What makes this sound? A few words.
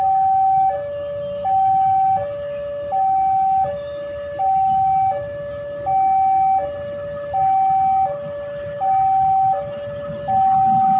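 level crossing alarm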